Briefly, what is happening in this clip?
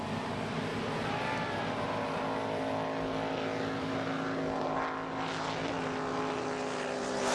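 Drag boat engines running at full throttle down the course, with the engine note shifting in pitch.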